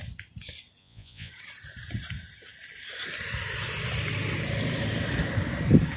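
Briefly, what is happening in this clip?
Outdoor walking ambience: irregular low rumbles and thumps of wind and handling on a handheld microphone.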